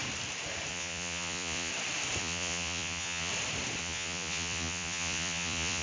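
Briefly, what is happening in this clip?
Heavy rain pouring down, a steady loud rush of water.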